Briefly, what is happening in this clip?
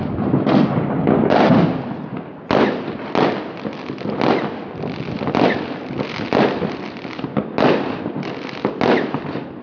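Many fireworks going off.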